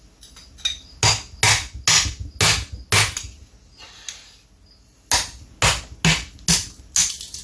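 Hammer striking a small scraper wedged into the seam between the halves of a Peerless 600 transaxle case, to break the silicone seal loose: a run of five sharp strikes about half a second apart, a pause, then five more, with a rougher, longer noise near the end.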